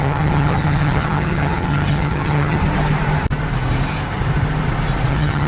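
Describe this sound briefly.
Heavy truck engine running steadily.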